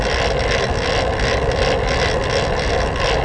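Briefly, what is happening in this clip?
Fixed-gear bicycle rolling steadily on a paved path: continuous whir of the chain and tyres on asphalt, picked up by a handlebar-mounted camera.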